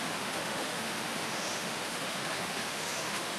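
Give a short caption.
Steady rain falling: an even hiss with no let-up.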